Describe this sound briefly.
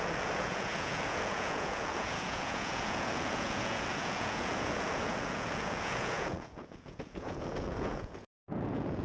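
Wind buffeting the microphone of an arm-held action camera during a tandem parachute descent under an open canopy.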